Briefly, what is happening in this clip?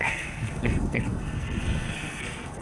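Water splashing and sloshing as a hooked carp is held and handled in shallow river water, over a steady low rush.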